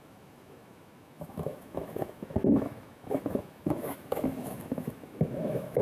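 Hands handling and turning over a cardboard product box: fingers rubbing and sliding on the cardboard in irregular scrapes, with sharp knocks. The sounds start about one and a half seconds in, and there is a louder knock near the end.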